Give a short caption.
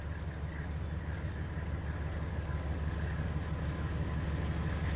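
Container wagons of a freight train rolling past with clattering wheels.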